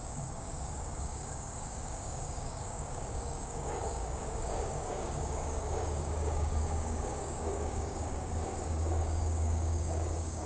Sendagaya, Shibuya-ku, Tōkyō-to, Япония - Shinjuku Gyoen National Garden
Walk along the French fleet
Shibuya-ku, Tōkyō-to, Japan, 28 July 2016